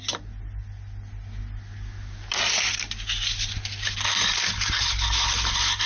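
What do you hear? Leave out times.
Teaspoons, coffee capsules and stick-sugar packets being set into a small wooden box: many short clinks, knocks and rattles, with a stretch of rustling and scraping, over a steady low hum.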